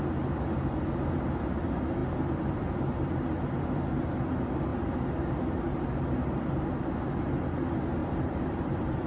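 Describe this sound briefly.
Steady noise of a Boeing 737-800's CFM56-7B engines and rushing air, heard inside the passenger cabin. It is a constant low drone and hiss, without change.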